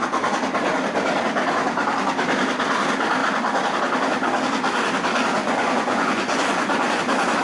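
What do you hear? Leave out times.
Harz narrow-gauge steam locomotive climbing toward the Brocken, its rapid exhaust chuffs growing steadily louder as it approaches.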